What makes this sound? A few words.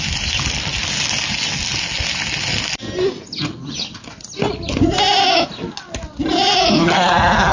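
sheep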